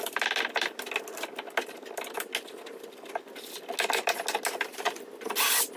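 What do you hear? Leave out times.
Wooden blocks and boards clattering and knocking as they are handled on a workbench.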